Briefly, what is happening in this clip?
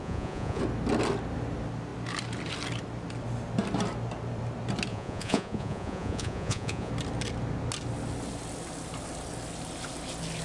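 Shells clacking against each other and against a plastic basket and steel trays.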